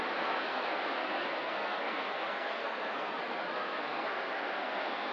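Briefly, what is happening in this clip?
Ocean surf along a rocky coast, heard as a steady, even wash without distinct breaking waves.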